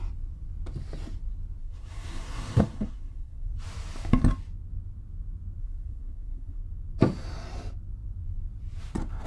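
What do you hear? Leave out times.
Small drawers being handled: several short sharp knocks and clicks spread out over the stretch.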